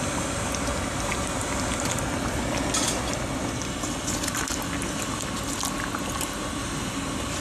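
Chicken and vegetables in a thick tomato sauce simmering in a frying pan: a steady bubbling hiss with scattered small pops and clicks, the sharpest one about four and a half seconds in.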